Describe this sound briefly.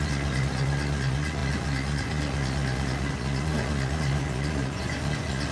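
A vehicle engine idling steadily, with a steady higher whine over it, while a car is unloaded from a flatbed tow truck.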